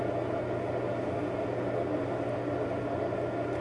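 Steady low hum and hiss of background room noise, unchanging, with no distinct events.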